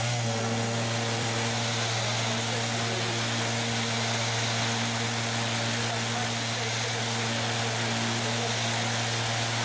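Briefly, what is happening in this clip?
Electric random orbital sander sanding a wooden board.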